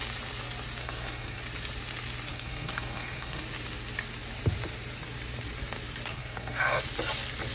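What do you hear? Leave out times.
Sliced onions sizzling in oil in a nonstick skillet, a steady hiss, with a spoon scraping and clicking against the pan now and then as they are stirred.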